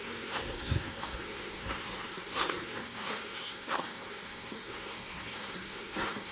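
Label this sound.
insects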